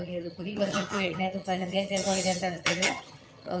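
A slotted metal ladle clinking against an aluminium cooking pot as it is put in to stir, with one sharp clink about three seconds in.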